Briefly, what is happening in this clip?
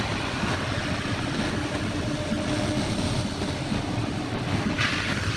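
A handheld circular saw cutting through a long wooden plank, its whine falling in pitch as the cut ends and the blade spins down.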